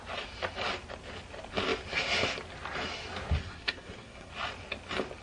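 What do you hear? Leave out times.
A person chewing a half-burnt homemade Christmas cookie: irregular crunches and mouth noises.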